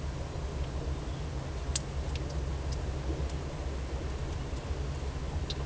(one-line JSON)
{"title": "Kitchener Road, Takapuna, Auckland, New Zealand - water drips in lava cave", "date": "2020-08-06 19:13:00", "description": "Crouched inside a lava cave, listening to drips fall from the ceiling, amidst the Fossil Forest", "latitude": "-36.78", "longitude": "174.78", "altitude": "11", "timezone": "Pacific/Auckland"}